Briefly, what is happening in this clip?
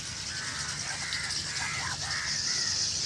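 A huge flock of starlings (mynas) in flight, a dense chatter of countless short overlapping chirps and calls, with an irregular low rumble underneath.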